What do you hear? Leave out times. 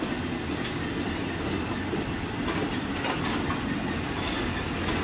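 Intermodal freight train of trailer and double-stack container cars rolling steadily past, its wheels clicking over rail joints.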